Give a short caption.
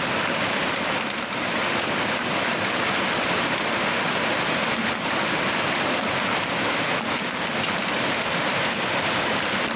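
Heavy hail with centimetre-sized stones pelting the street and parked cars. It makes a dense, steady hiss packed with sharp ticks of individual stones striking.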